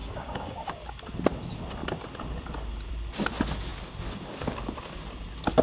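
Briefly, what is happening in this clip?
Irregular clicks and knocks of hands handling car parts underneath a vehicle, moving the orange high-voltage cable by the hybrid inverter, with a low rumble underneath.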